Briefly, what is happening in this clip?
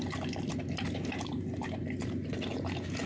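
Dog eating a wet meal of chicken, rice and beans from a clear plastic tub: continuous wet smacking, licking and chewing, with many small irregular clicks.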